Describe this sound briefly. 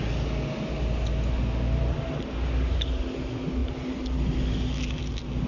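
Engine and road noise of a moving car heard from inside its cabin: a steady low rumble.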